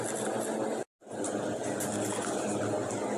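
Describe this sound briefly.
Knife cutting through a red onion on a wooden chopping board: a few faint, crisp cuts spaced irregularly over a steady background hum.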